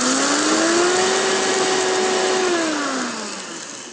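Personal blender motor running with a press-down grinding cup, regrinding coarse black peppercorn pieces into a finer, even grind. The motor whine rises in pitch over the first second, holds steady, then falls and winds down from about three seconds in.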